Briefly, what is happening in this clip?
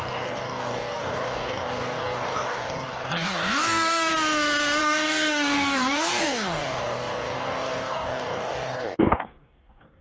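Chainsaw being pull-started: about a dozen quick rips of the recoil starter cord in three groups fail to start it, because the on switch was left off.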